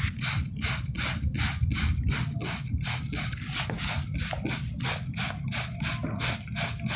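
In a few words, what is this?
water sprayer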